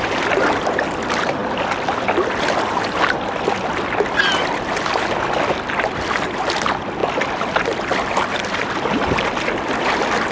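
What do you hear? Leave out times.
Kayak paddle dipping and water splashing, trickling and lapping against the hull as the kayak is paddled along the river, with many small irregular splashes.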